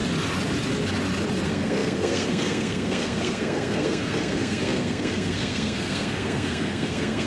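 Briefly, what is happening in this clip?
Freight train cars rolling past, their wheels clattering steadily over the track, with a low steady tone sounding off and on.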